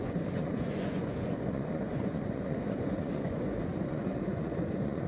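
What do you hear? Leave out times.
Primus Omnifuel camping stove burner running steadily under a coffee kettle.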